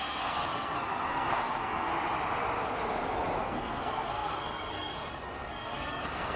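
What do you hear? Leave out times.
Moka Railway Moka-14 diesel railcar running past and pulling away, its engine and wheels making a steady rumble.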